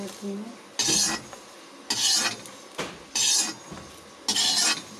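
Metal ladle scraping dry roasted vermicelli in a kadhai, five rasping strokes about a second apart.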